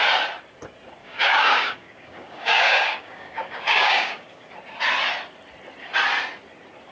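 Exhaust beats of Bulleid Battle of Britain class light Pacific 34067 Tangmere, a three-cylinder steam locomotive working a train. The chuffs come evenly, about one a second.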